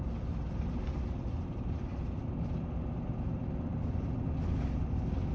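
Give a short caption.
Isuzu Erga city bus's 5.2-litre four-cylinder turbo-diesel running at road speed, heard from inside the cabin: a steady engine drone mixed with tyre and road noise that swells and eases slightly.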